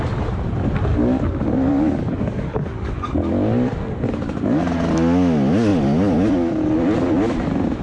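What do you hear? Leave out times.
2017 KTM 250 XC-W two-stroke dirt bike engine revving up and down again and again as it is ridden hard over rough trail, with scattered knocks from the bike.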